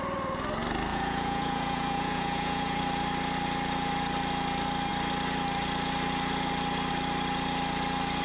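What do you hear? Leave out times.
Small engine of a PermaGreen ride-on spreader-sprayer running steadily while driving across the lawn, with a steady high whine over the engine note.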